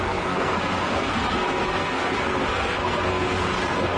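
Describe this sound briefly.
A creek flowing steadily, an even rushing water noise.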